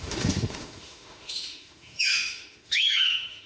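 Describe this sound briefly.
A flock of cockatiels chirping and calling over one another.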